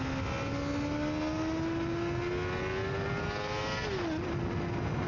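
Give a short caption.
1996 Suzuki GSX-R 750 SRAD's inline-four engine on track, climbing and easing through the revs with the throttle, with three quick gear changes.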